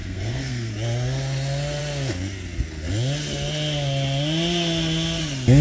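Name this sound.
chainsaw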